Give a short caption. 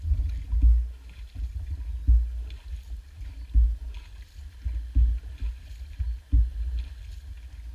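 A small boat being paddled by hand.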